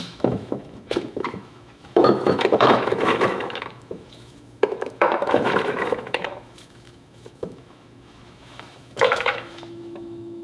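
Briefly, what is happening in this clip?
Kitchen prep handling sounds: a plastic spatula scraping and tapping mashed steamed kabocha squash in a glass measuring jug, knocks of the jug and a plastic blender jar set down on a wooden counter, and walnuts poured into the blender jar with a dry rattle, in scattered bursts with quiet gaps between them.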